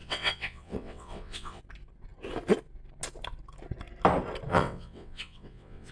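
Close-miked chewing and crunching of a mouthful of fresh vegetable salad, wet mouth clicks, with a metal spoon clinking and scraping on a china plate.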